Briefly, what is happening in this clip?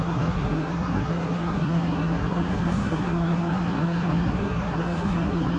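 A steady machine hum: one constant low drone over an even hiss.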